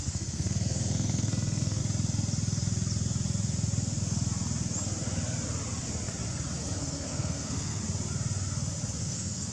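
A motor engine running, a steady low pulsing rumble that swells about half a second in and eases a little after the halfway point.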